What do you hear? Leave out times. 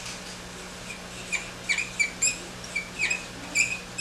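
Dry-erase marker squeaking on a whiteboard while writing out words: a string of short, high squeaks, one per pen stroke.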